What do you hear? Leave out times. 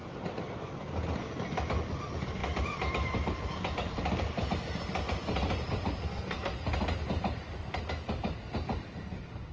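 Rapid Marine Liner electric multiple-unit train passing close by, with its wheels clattering in a quick run of clicks over the rail joints.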